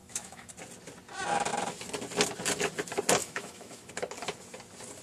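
Hands handling small chainsaw parts and tools on a workbench: an irregular run of light clicks, taps and rustles, with a brief squeaky rustle about a second in.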